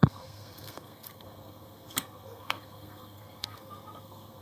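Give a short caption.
Scattered sharp clicks and light knocks of a plastic ladle against a metal pot of simmering vegetable soup.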